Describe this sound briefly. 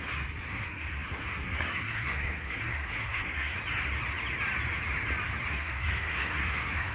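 A large flock of birds calling all at once from the trees, a dense continuous din of chirps and calls, over a low rumble.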